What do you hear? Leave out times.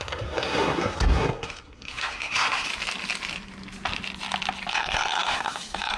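Dry dog kibble rattling and clattering as it is scooped by hand from a plastic bowl into a plastic measuring cup, in several bursts.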